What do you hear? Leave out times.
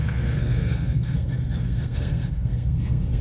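Makeup brush buffing cream concealer into the skin of the face: soft, repeated scratchy brushing strokes.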